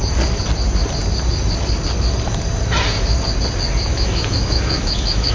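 A cricket chirping in a steady, even pulse, about five chirps a second, with a short break about halfway through. A low steady rumble runs underneath.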